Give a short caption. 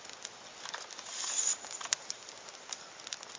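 Campfire of sticks and a cardboard box crackling, with sharp pops scattered throughout.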